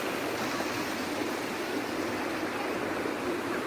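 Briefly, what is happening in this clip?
Shallow stream rushing over stones, a steady rush of running water.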